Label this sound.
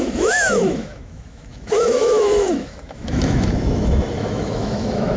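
RC boat motor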